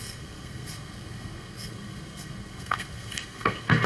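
Scissors snipping through cotton fabric: a few quiet clicks and snips, with sharper clicks toward the end and a louder knock just before the end as the scissors are put down on the table, over a faint low hum.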